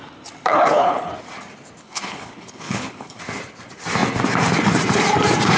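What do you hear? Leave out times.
Air compressor's plastic intake filter housing and its perforated metal filter cartridge being handled and fitted together by hand.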